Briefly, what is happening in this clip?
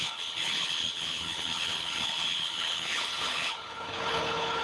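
Table saw blade cutting through PVC pipe, a rough rasping sound, in three passes, with the blade spinning free with a steady whine between them.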